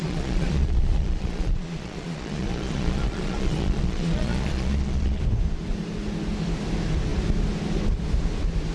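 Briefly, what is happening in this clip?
Wind buffeting the camera microphone: a loud, low, blustery rumble that dips briefly a few times.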